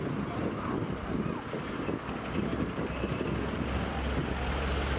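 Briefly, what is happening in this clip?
Fire truck's diesel engine running as the truck rolls slowly closer.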